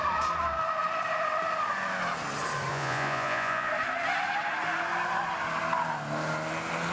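Porsche 944 S2 drifting: its tyres squeal in a long wavering howl over the revving 3.0-litre four-cylinder engine, as the car slides through a corner and past close by.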